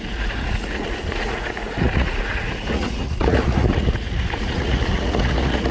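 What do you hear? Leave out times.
Wind buffeting the microphone: a loud, heavy low rumble with scattered short knocks.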